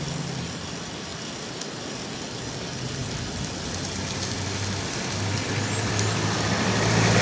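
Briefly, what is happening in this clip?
Road traffic on a street.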